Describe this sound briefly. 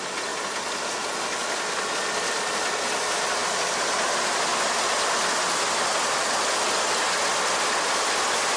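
Kubota ER470 combine harvester running as it cuts rice.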